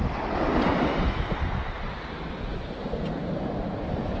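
Small North Sea waves washing onto a sandy beach, swelling about a second in, with wind buffeting the microphone as a low rumble.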